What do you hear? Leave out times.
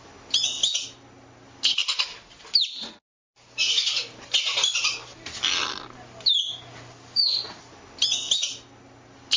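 Arctic ground squirrel calling: clusters of loud, high-pitched chirps and squeaks, some sweeping down in pitch.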